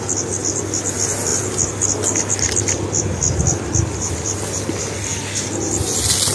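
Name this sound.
cricket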